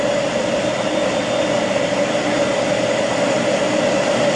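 Electric rotary hammer driving a carbide bit into concrete, running steadily as it drills a hole.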